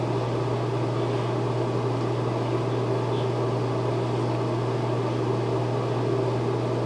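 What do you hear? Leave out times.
Ventilation fan running with a steady hum, a strong low tone under a steady hiss.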